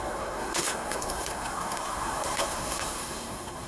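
Light handling clicks and taps over a faint steady hiss: a couple about a second in, a pair around two and a half seconds, and one just before the end, as the camera is moved and the billhooks are handled.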